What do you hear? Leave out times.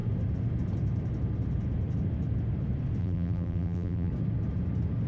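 Steady cabin noise inside a Boeing 787-8 Dreamliner descending on approach, a deep even rumble of its GE GEnx-1B engines and airflow with a faint steady whine above it.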